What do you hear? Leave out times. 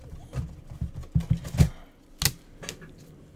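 Trading cards and hard plastic card holders being handled and set down on a table: an irregular run of clicks, taps and light knocks.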